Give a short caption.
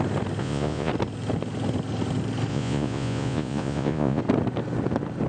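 Wind buffeting the microphone on a moving touring motorcycle, over the engine's steady drone.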